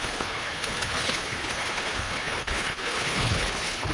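Steady, even rushing noise filling the audio line, with a few faint low thumps, and no speech.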